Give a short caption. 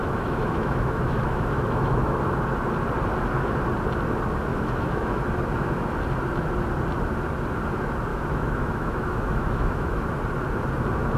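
Steady road and engine noise of a moving car, heard inside the cabin: a continuous low rumble with an even level.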